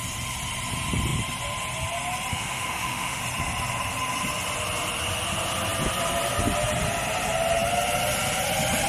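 Sydney Trains double-deck electric suburban train pulling away past the platform: a low rail rumble with a few knocks from the wheels, and an electric whine that rises in pitch as it picks up speed.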